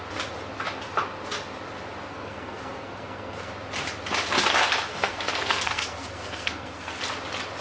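Kitchen handling noises: a few light taps as flour is shaken from a paper bag into a steel mixing bowl, then a louder rustle of about two seconds, about halfway through, as the bag is handled and carried off. A steady low hum runs underneath.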